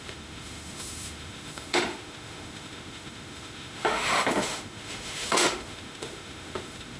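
A makeup brush handling a plastic eyeshadow palette: a couple of sharp clicks and knocks, the loudest about five and a half seconds in, and a brief scratchy rubbing of the brush in a pan of powder shadow just before it.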